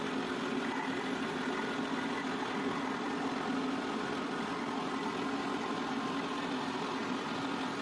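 Small rice milling machine running steadily: a steady motor hum under an even rushing of paddy and milled rice pouring through it.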